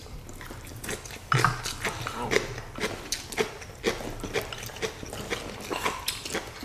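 Two people eating stir-fried egg noodles: chewing and slurping, with irregular light clicks of chopsticks against small glass bowls.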